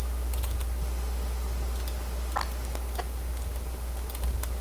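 A handful of separate computer mouse and keyboard clicks, the loudest about two and a half seconds in, over a steady low hum.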